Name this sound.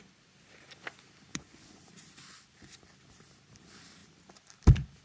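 cat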